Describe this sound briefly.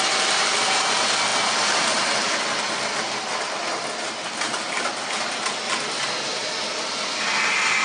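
Model railway train running on the track.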